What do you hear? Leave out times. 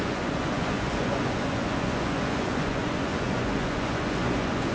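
Steady hiss of room tone with no distinct events.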